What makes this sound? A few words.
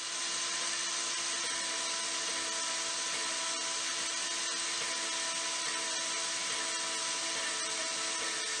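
bandsaw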